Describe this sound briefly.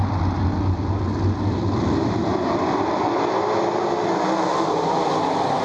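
A pack of 410 V8 sprint car engines running together on a dirt oval with a deep rumble.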